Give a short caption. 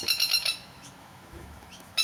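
Masked lapwing calling in alarm while guarding its chick.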